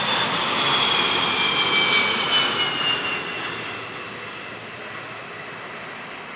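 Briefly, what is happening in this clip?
A Boeing 747-400's four Rolls-Royce RB211 turbofan engines roar as the airliner comes in on approach to land, growing steadily louder as it nears.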